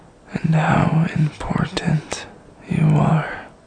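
Only speech: a man's soft, half-whispered voice in two short phrases, with a pause between them.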